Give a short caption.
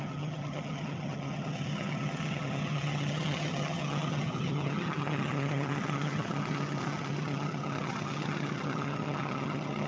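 Argo Parahyangan passenger train passing slowly.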